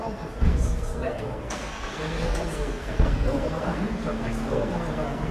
Husemannstraße, Berlin, Germany - Husemannstraße, spring night
Stereorecording from a lower balcony during the night, light traffic, people are talking on the terracce of a resturant below.